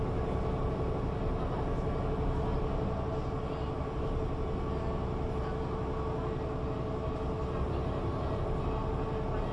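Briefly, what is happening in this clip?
Mercedes-Benz Citaro C2 G articulated bus heard from inside while driving steadily: a constant engine and drivetrain drone with steady whine tones over road rumble, with no revving or gear change.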